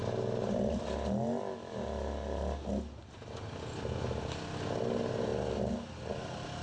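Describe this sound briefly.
Side-by-side UTV engines running at crawling speed on a rocky trail climb, revving up and down several times.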